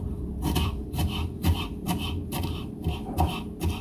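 Kitchen knife chopping fresh cilantro on a wooden cutting board as the herb is minced fine: faint, uneven taps, about three a second.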